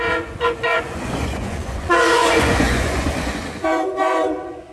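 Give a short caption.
SEPTA Regional Rail commuter trains sounding their multi-note chime horns in long and short blasts, a horn show. Between the blasts come the rumble and rush of trains passing close by. Several clips are cut together, so the sound breaks off abruptly a few times.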